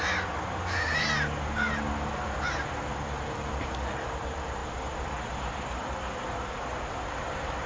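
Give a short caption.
Several American crows cawing repeatedly while mobbing a red-tailed hawk.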